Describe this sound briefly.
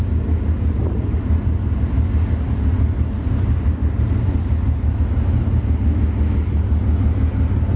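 Ferry's engines running with a steady low rumble underway, with wind buffeting the microphone on the open deck.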